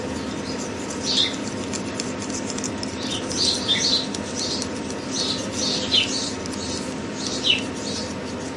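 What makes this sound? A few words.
burnisher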